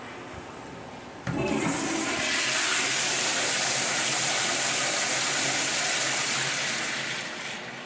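Flushometer-valve flush of a wall-hung commercial toilet. A loud rush of water starts suddenly about one and a half seconds in, runs steadily for about six seconds, then dies away.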